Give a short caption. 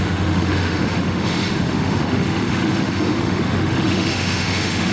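Norfolk Southern freight train passing close by.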